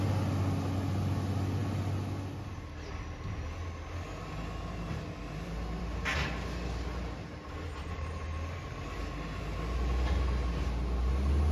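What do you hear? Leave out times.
Side-loading garbage truck's diesel engine running as the truck drives along the street and pulls up at the bins, with a few brief sharp sounds along the way.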